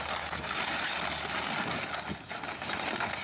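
Stiff sailcloth of a Pacer dinghy's jib crackling and rustling as it is handled and shaken out, loudest about one to two seconds in.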